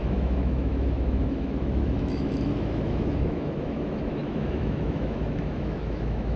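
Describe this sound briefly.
Wind buffeting the microphone.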